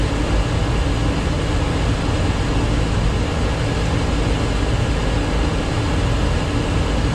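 Steady flight-deck noise inside a Boeing 737-800 on landing approach: an even rush of airflow and engine hum with a low rumble underneath.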